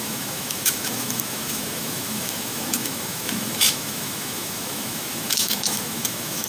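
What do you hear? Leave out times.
Scattered small metallic clicks and scrapes of pliers gripping and bending thin wire against a wooden stick.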